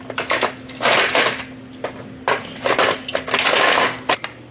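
Small die-cast metal toy engines clattering and clicking against a hard plastic carry case as they are set into its slots, in several short bursts of rattling.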